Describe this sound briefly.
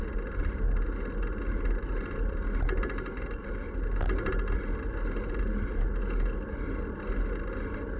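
Steady wind and road rumble from riding a bicycle with the camera mounted on the bike, with a few sharp knocks.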